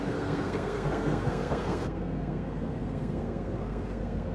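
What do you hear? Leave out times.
Caterpillar tracked excavator running under load as it digs and swings soil.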